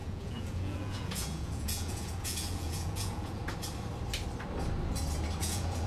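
A trolleybus under way, heard from inside the cabin: a steady low hum from the drive and road, with frequent short clicks and rattles from the body and fittings. It grows a little louder about four and a half seconds in.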